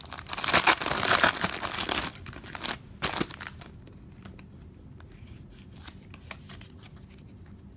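Foil wrapper of a pack of football trading cards crinkling and tearing as the pack is opened, for about two seconds, followed by a sharp click and then a few faint ticks as the cards are handled.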